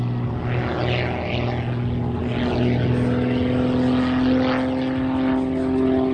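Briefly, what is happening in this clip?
MXS aerobatic plane's piston engine and propeller during a display flight.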